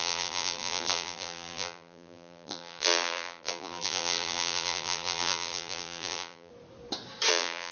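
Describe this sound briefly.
Logical Machines S-4 weigh-fill machine running repeated fill cycles, with hard treatment pellets clattering through it and down into a plastic bowl.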